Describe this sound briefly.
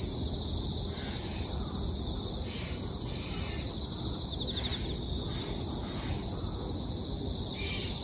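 Steady high-pitched chorus of insects calling from the trees.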